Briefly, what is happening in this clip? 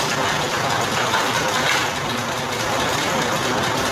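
Motor-driven sugarcane crushing press running steadily, its rollers and gears turning with an even mechanical clatter.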